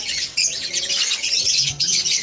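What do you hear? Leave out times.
A flock of caged lovebirds chattering: a dense, unbroken stream of rapid high chirps and tweets from many birds at once.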